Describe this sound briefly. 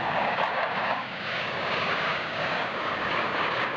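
Jet engine noise of Thunderbirds F-16 fighter jets flying past low over the runway. The sound is loud and steady throughout.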